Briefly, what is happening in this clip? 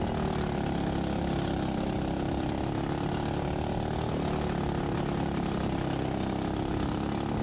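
Superstock racing kart's engine heard from on board at race pace, its pitch climbing along each straight and dipping into each turn, over and over.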